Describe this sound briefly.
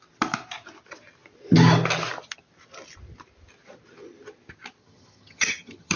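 Hands handling soap bars and their cardboard boxes: scattered light taps, scrapes and rustles.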